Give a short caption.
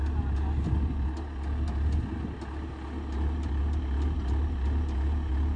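Diesel engine of a rice combine harvester running steadily, a deep, even drone.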